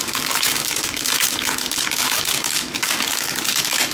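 Large stencil transfer sheet crinkling and rustling as it is handled and moved over the board, a run of quick irregular crackles.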